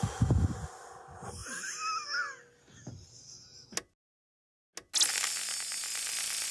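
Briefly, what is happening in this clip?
A man's breathy laughter, coming in soft scattered bursts.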